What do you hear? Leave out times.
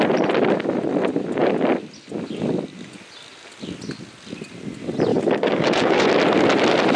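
Gusty breeze buffeting the microphone, rising and falling.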